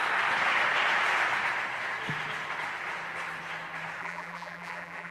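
Audience applauding, the clapping dying away gradually.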